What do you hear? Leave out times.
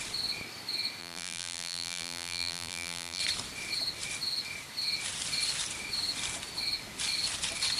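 Night insects: crickets chirping in a steady, evenly pulsed rhythm throughout.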